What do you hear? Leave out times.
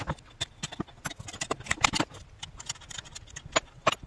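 Irregular metallic clicks and clinks from a hand socket wrench, bolts and nuts as cast Pelton wheel buckets are unbolted from the hub. Occasional louder knocks come from metal parts being set down on the bench.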